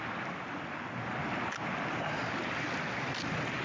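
Small waves washing over a pebble beach, a steady surf noise, with two sharp clicks about 1.6 seconds apart: a DSLR's shutter opening and closing on a 1.6-second exposure.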